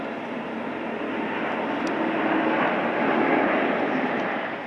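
Jet engine noise from a China Postal Airlines widebody cargo jet rolling on the runway, a dense rushing roar that swells over the first three seconds and drops off sharply near the end.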